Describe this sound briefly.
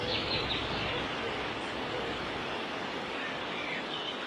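Outdoor nature ambience: a stream running in a steady wash, with a few short bird chirps, fading out gradually.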